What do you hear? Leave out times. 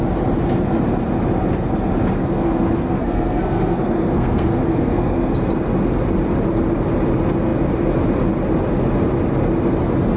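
Steady cabin noise of a Boeing 787-8 airliner in cruise.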